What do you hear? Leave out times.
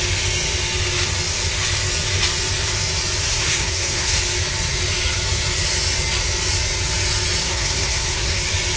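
Philips OneBlade electric shaver running steadily as it is drawn over beard stubble on the jaw and neck: an even motor hum with a hiss over it.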